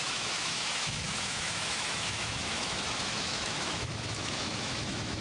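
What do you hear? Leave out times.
Steady rushing hiss of fast-flowing floodwater.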